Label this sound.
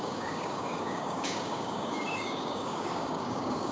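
birds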